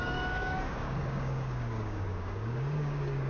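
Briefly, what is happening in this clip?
Car engine at speed on a race track.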